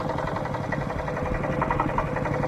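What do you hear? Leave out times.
Small outboard engine on a wooden canoe running steadily at a constant speed, pushing the boat along.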